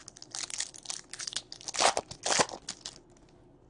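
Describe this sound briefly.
Baseball cards and their packaging being handled: several bursts of crinkling and rustling.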